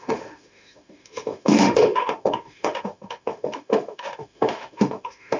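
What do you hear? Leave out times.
Irregular clicks, knocks and scraping as an electrical receptacle and its wires are handled, pushed into a wall outlet box and screwed down.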